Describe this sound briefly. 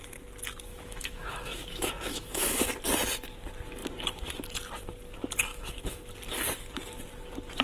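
Close-miked eating: biting and chewing glazed ribs.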